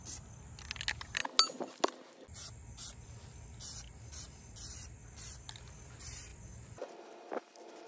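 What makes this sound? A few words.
spray can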